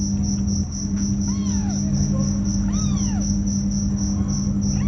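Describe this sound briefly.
Crickets chirping in a steady, high, pulsing trill, over a steady low hum, with a few short higher calls now and then.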